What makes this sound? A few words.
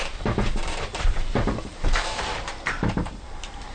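knocks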